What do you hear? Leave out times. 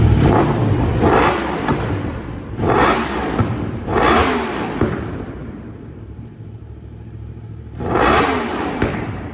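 Yamaha YZF-R1M's crossplane inline-four idling steadily.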